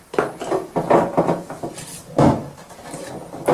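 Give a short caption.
Plastic film developing tank being capped and handled after its fill of stop water: a run of sharp plastic knocks and clicks.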